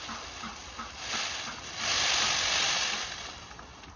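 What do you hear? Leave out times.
Indian blue (black-shouldered) peacock shaking its fanned tail feathers in display, a dry rustling hiss in bursts.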